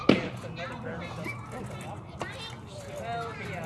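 Rattan practice sword striking a shield: one sharp knock just after the start and a fainter one about two and a half seconds in, with people talking in the background.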